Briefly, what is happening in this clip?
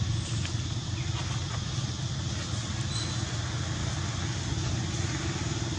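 A steady low motor hum runs throughout.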